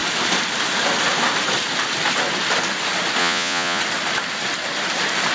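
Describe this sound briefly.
Hailstorm: hail and heavy rain falling in a steady, dense patter.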